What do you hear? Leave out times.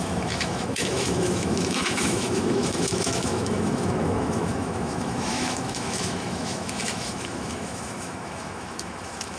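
Backpack harness being put on and adjusted: nylon straps rasping through their buckles.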